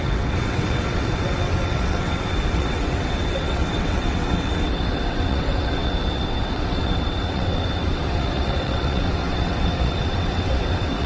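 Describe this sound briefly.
Engine-room noise of a container ship at sea: the main diesel engine and auxiliary machinery running, a loud, steady din with a high steady whine.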